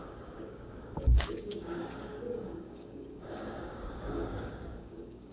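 Wet mouth sounds and breaths from a large dog's open jaws, with a sudden low thump a little under one and a half seconds in.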